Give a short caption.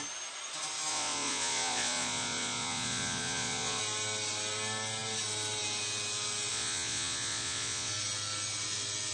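Grinder cutting through metal, its motor pitch sagging and recovering as the disc bites.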